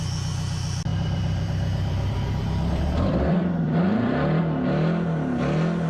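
A Detroit Diesel 8V71 two-stroke V8 running steadily, then its engine speed rising and falling over and over, about every two-thirds of a second, as the throttle is blipped.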